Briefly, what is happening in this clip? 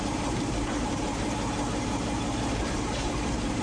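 Engine of a loader tractor running steadily, heard close from the operator's seat.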